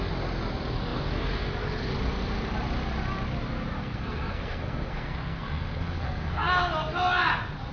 龜山區中和南路, Taoyuan City - traditional markets
Traditional market, vendors peddling, traffic sound